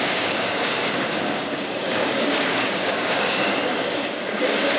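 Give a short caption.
Freight train of empty double-stack intermodal well cars rolling past. The wheels rumble and rattle on the rails.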